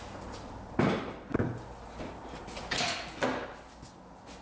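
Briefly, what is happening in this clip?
The ATV's plastic seat being unlatched and lifted off its frame: a few separate clunks and knocks.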